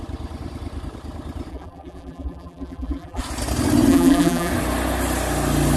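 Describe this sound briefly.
Portable band sawmill's gasoline engine idling low.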